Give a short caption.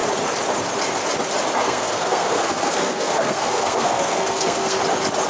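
Class 108 diesel multiple unit running at speed, heard from on board: steady rumble of wheels on the rails with a few clicks over rail joints.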